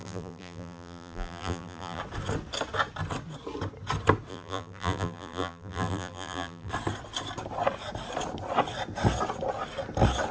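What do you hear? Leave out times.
Metal bench hand plane being pushed in repeated strokes across a wooden slab, its blade shaving the surface with a rasping, scraping sound.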